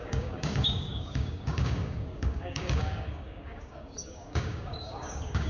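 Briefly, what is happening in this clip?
Volleyballs smacking on hands and bouncing on a hardwood gym floor, many sharp knocks at irregular intervals, echoing in the big hall, with voices of players and spectators calling and talking.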